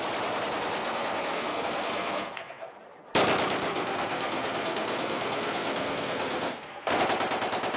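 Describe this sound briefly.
Celebratory automatic gunfire from assault rifles and machine guns, in long, dense, overlapping bursts. It comes as edited clips.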